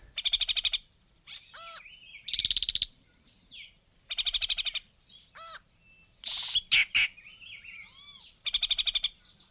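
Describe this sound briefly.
Birds calling.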